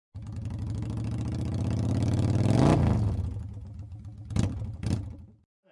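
Motorcycle engine revving, growing to its loudest about three seconds in and then fading away, with two sharp cracks near the end.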